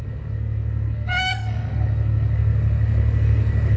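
Approaching Henschel diesel locomotive, its engine rumble growing steadily louder. About a second in it gives one short toot on its horn.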